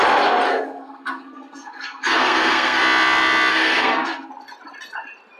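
Two loud bursts of rushing noise: a short one right at the start and a steady one about two seconds long in the middle, each starting and stopping abruptly, with faint scattered knocks from working machinery in between.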